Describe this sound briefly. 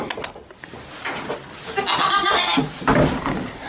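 Goats bleating: three long, wavering bleats, with short runs of quick, sharp clicks between them.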